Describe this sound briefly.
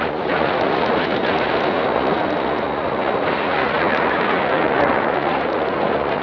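Steady rush and buffeting of airflow over the camera microphone on a paraglider in flight.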